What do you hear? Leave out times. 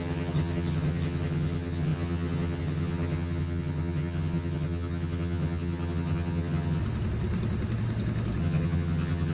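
Touring motorcycle's engine running steadily at low speed in slow traffic, heard from on the bike.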